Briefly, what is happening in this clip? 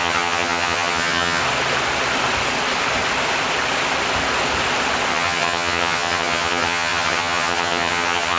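Steady rush of water churning as it pours into and flows through a stone-lined pool.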